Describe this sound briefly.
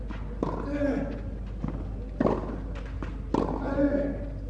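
Tennis rally on a clay court.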